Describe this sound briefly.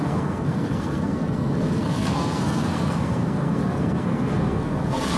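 Ocean waves washing on a shore.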